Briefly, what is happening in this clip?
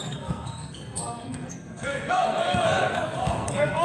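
A basketball bouncing on a hardwood gym floor while the crowd chats in a large gym, during a free-throw stoppage.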